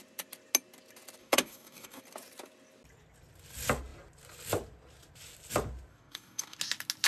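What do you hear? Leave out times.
Crisp cabbage leaves being torn off a head of cabbage and a plastic bag crinkling, with scattered small clicks.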